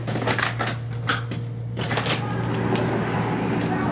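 A quick run of sharp clicks and rattles, the loudest about a second in, then from about two seconds in a steady rise in outdoor background noise, as if something was opened to the outside.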